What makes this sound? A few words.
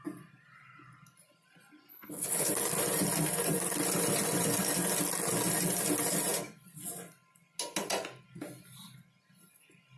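sewing machine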